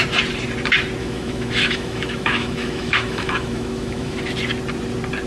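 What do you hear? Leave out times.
Knife cutting soft Hawaiian sweet bread into chunks on a plastic cutting mat: scattered soft scrapes and a few sharp taps of the blade on the mat.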